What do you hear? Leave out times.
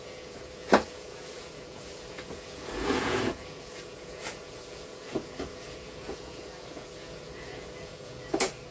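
Scattered sharp clicks and knocks of plastic TV parts being handled and fitted during reassembly.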